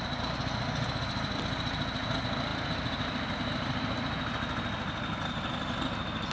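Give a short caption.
A distant tractor-bulldozer's engine running as it approaches, a steady low rumble.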